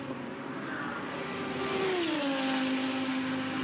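GT3 race car engines running past a trackside microphone. One car's engine note drops in pitch about two seconds in as it comes by, then holds steady.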